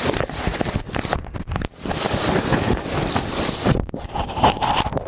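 Clothing rubbing and crackling against the microphone of a camera carried in a pocket, in irregular scrapes and clicks, over a steady hiss of rushing whitewater.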